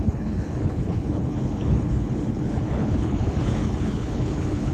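Sea-Doo jet ski engine running, under a loud, steady low rumble of wind on the microphone.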